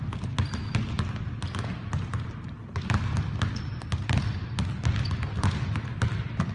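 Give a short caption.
Several basketballs being dribbled at once on a hardwood gym floor: a constant, irregular patter of overlapping bounces. Brief high sneaker squeaks on the boards come now and then.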